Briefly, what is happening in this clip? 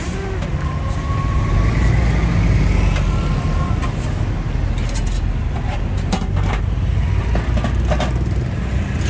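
Street traffic ambience: a steady low rumble of passing vehicles.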